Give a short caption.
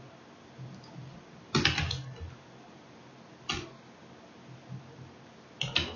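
Computer mouse clicks and keyboard key taps: a few separate sharp clicks.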